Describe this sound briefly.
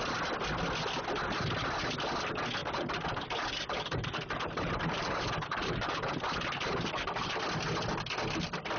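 Hailstorm: hailstones pelting down in a dense, steady clatter of countless small impacts.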